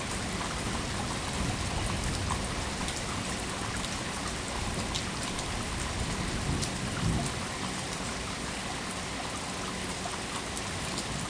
Sound effects > Natural elements and explosions
Rain dripping off of roof with distant thunder.
Rain, Runoff, Thunder